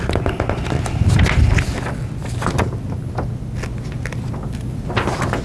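Sheets of paper rustling and crinkling as they are handled and leafed through, a flurry of crackles in the first two seconds and another shortly before the end, over a faint steady hum.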